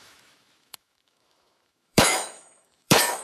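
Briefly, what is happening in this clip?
A few small metallic clicks as the Colt Gunsite 1911 pistol is handled and readied.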